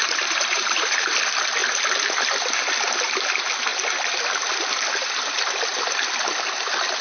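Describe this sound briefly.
Small forest brook trickling and burbling over rocks, a steady rushing murmur throughout.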